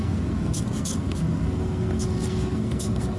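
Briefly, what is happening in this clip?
Wooden graphite pencil scratching on paper in many short, separate strokes as characters are written, over a steady low background rumble.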